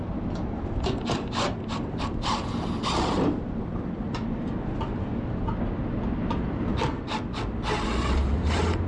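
Clicks, knocks and scraping of a Milwaukee M12 cordless driver and gloved hands working against the sheet-metal housing of a patio heater as screws are taken out. The driver runs briefly about seven and a half seconds in.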